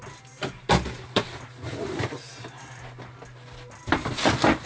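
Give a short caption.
Shoes and shoe boxes being handled and moved about: rustling with scattered sharp knocks.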